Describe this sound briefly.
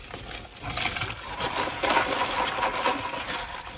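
Close-up eating sounds: the rustle and crinkle of fast-food paper wrappers and bags being handled.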